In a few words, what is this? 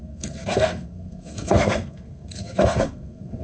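knife chopping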